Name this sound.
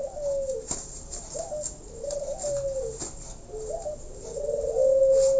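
dove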